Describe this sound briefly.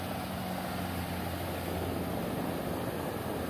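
Kubota DC70 combine harvester running steadily while harvesting rice, its diesel engine humming with the threshing machinery turning.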